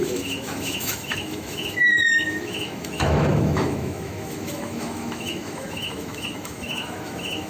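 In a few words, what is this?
cricket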